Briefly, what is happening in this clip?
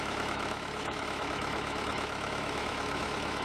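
John Deere 6420 tractor's four-cylinder diesel engine idling steadily.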